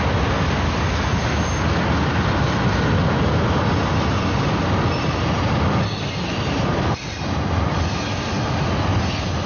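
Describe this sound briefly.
Steel wheels of railroad tank cars rolling past close by: a steady loud rumble and clatter on the rails, with high wheel squeal at times.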